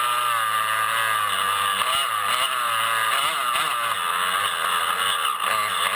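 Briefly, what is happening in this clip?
Several dirt-bike engines running hard, their pitch climbing and dropping over and over as the riders rev up and shift.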